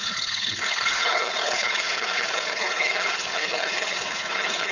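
Scroll saw running, its reciprocating blade cutting along a line in a wooden board. It makes a steady buzz that grows fuller about a second in.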